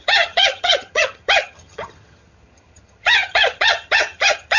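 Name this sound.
dog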